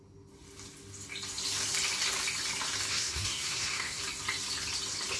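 Burger patties sizzling in hot oil in a frying pan: the sizzle starts about half a second in as they go into the pan, swells, and holds steady.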